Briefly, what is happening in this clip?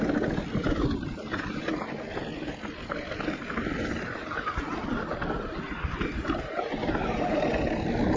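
Giant Reign E+ electric mountain bike riding a dirt trail: uneven rumble of tyres over the ground, with frequent small rattles and knocks from the bike.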